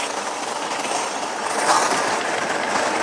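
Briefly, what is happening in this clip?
The 26-inch, 4-inch-wide fat tires of an e-bike rolling over loose, deep pea gravel, making a steady gritty crunching rumble with scattered small clicks of stones.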